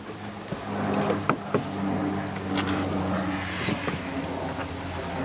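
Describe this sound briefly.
A car running with a steady low engine hum and scattered clicks and knocks.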